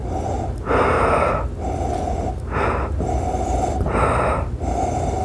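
A man sniffing beer with his nose inside a glass mug. There are four deep sniffs about a second and a half apart, with fainter breathing between them.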